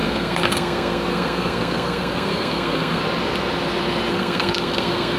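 Steady mechanical room hum, like a fan running, with two light clicks of thin laser-cut wooden strips being pressed into a wooden tray's slots, about half a second in and again near the end.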